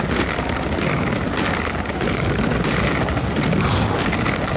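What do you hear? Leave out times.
Roller skate wheels rolling over a rough road surface.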